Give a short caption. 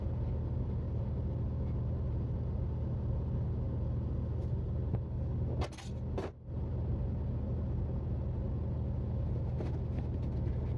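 Steady low mechanical hum, like a kitchen extractor or refrigeration unit running, with a few light clicks and knocks of handling on a plastic cutting board.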